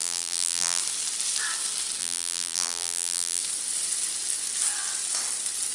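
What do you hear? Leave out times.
Raw banana slices shallow-frying in oil in a pan, sizzling, with wooden sticks knocking and scraping against the pan as the slices are turned.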